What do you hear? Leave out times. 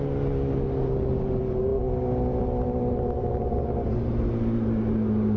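Sport motorcycle's engine running under way.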